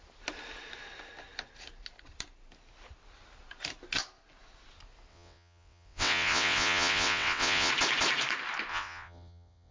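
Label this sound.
gunfire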